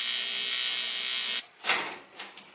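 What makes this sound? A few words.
tools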